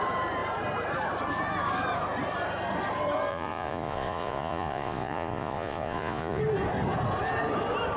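Crowd of rowing supporters shouting and cheering the eights on, many voices overlapping at once, without a break.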